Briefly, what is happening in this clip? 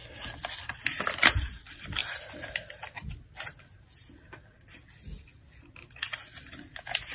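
A sheet of paper being folded and creased by hand.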